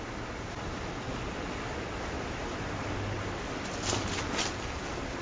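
Steady rushing hiss of wind in a snowstorm. About three and a half seconds in come a few short, sharp clicks.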